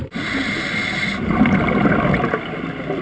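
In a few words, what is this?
scuba bubbles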